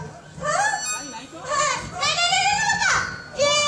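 A man's exaggerated high-pitched voice over a stage microphone and loudspeakers: about four drawn-out cries with swooping pitch, one sliding sharply down near the end, rather than ordinary speech.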